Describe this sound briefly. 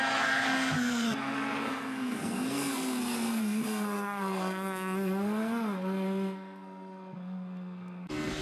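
Small hatchback rally cars (Ford Fiesta, Renault Clio, Citroën Saxo) driven hard one after another on a tarmac stage. Each engine revs high, drops with each gear change and lifts off for corners.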